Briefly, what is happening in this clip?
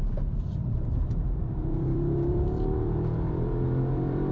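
Audi S3's turbocharged 2.0-litre four-cylinder, fitted with a Racingline turbo inlet and intake hose, heard from inside the cabin under hard acceleration. The engine note climbs through each gear and drops at each upshift, in several pulls, with a steady drone while cruising between them.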